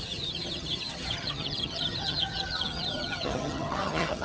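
A crowded cage of baby chicks peeping: a dense run of quick, high, falling cheeps that stops about three and a half seconds in. Lower clucking from adult chickens follows near the end.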